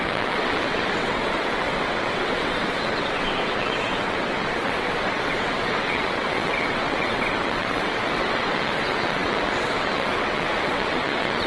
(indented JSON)
{
  "title": "Tuban, 達仁鄉台東縣 - At the edge of the mountain wall",
  "date": "2018-04-06 07:12:00",
  "description": "Stream sound, At the edge of the mountain wall, Bird call, Birdsong across the valley",
  "latitude": "22.44",
  "longitude": "120.86",
  "altitude": "257",
  "timezone": "Asia/Taipei"
}